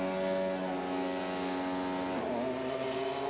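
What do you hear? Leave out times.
Formula 1 cars' 1.6-litre V6 turbo-hybrid engines running at racing speed on track.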